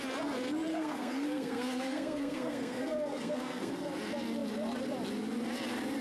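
Engines of 1600cc Sprint-class autocross cars racing on a dirt track, their pitch wavering up and down continuously as the revs rise and fall.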